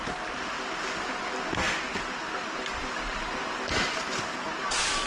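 Dry firewood sticks landing with two sharp knocks about two seconds apart, then a rustle of dry leaf litter near the end.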